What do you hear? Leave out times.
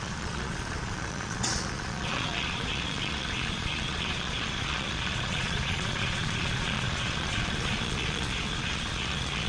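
Electric overhead crane with a wire rope hoist running.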